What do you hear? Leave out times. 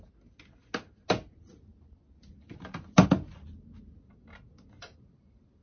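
Irregular clicks and a few heavier thunks as a Pioneer stacked hi-fi system is worked with its remote control.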